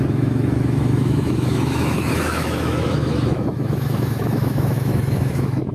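Yamaha Vixion's 150 cc single-cylinder engine running steadily as the motorcycle is ridden along a road, with a rushing noise over it and a brief dip in level a little before four seconds in.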